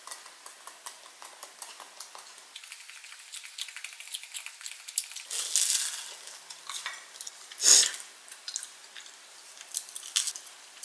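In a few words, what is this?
eating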